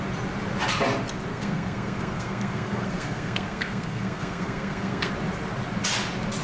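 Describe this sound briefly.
Wooden spatula and metal tongs scraping and clicking against a large steel wok and a paper cup as glazed fried chicken is scooped, over a steady background hum.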